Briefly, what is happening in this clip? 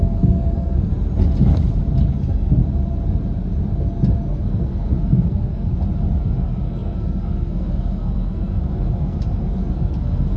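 Steady low rumble of a truck on the move, heard from inside the cab: engine drone and road noise with a faint steady whine.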